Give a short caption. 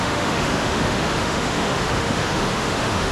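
River rapids rushing over rocks: a loud, steady wash of white water.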